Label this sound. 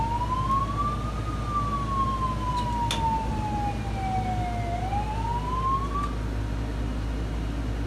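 siren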